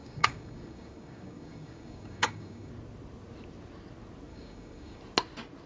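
Three sharp, sharp-edged clicks a couple of seconds apart over a quiet room, the last followed quickly by two softer ones.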